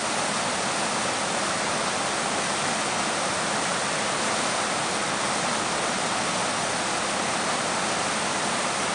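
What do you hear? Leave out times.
Steady rushing of flowing river water, an even hiss with no breaks.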